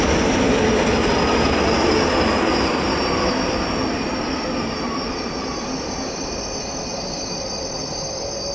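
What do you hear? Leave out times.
A ZSSK class 671 double-deck electric multiple unit passing through a station.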